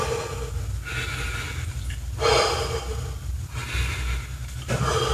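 A man breathing hard, about five slow, deep breaths in and out, catching his breath after jumping rope.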